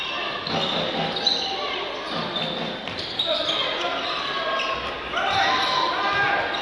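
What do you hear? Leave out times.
A basketball being dribbled on a hardwood court, amid voices in a large, echoing sports hall.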